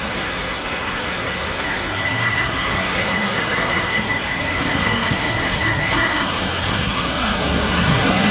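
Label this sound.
crossing bell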